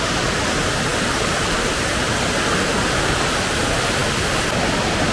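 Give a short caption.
Steady rush of a waterfall, water pouring down wide travertine cascades and over limestone terraces.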